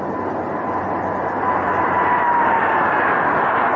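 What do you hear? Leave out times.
Jet engines of an Airbus A330 airliner as it comes in to land.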